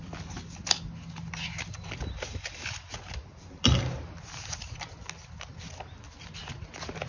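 Handling noise from a ring binder, its plastic zip pocket and paper cash being moved about on a wooden table: scattered small clicks and rustles, with one louder knock about three and a half seconds in.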